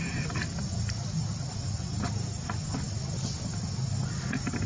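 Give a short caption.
Steady high-pitched drone of forest insects.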